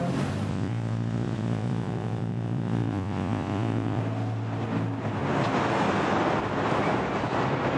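A vehicle engine running in the street with a low, steady hum for about five seconds, then a louder rushing noise of traffic and wind for the last few seconds.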